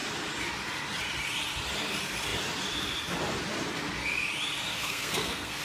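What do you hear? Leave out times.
Electric 4x4 short course RC trucks racing: their motors whine in rising sweeps again and again as they accelerate, with a few sharp knocks.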